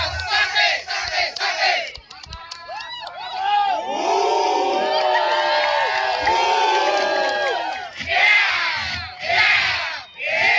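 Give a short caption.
A squad of men shouting together in unison during a group drill.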